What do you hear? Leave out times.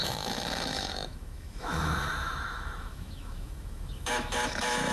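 Snoring.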